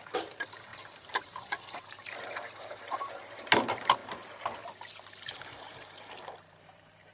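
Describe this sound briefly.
Water running and trickling.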